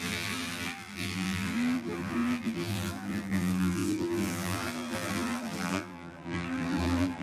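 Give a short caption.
Off-road 4x4 engine revving hard and unevenly under heavy load, pitch rising and falling as the vehicle claws up a steep dirt climb with its wheels spinning on loose ground.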